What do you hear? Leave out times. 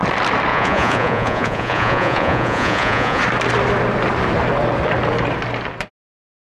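Ice hockey practice in an arena: skates scraping on the ice, scattered stick and puck knocks and players' voices, over a steady low hum.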